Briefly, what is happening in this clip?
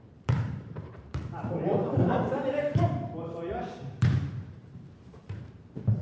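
A football being kicked, headed and bouncing on a hard indoor floor in a football tennis rally.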